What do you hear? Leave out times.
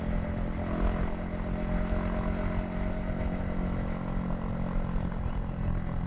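Yamaha XSR155's single-cylinder engine running under way, heard from the rider's helmet.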